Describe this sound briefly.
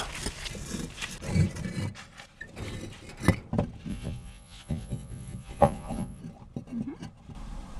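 Bricks being stacked brick on brick to build a grill pit.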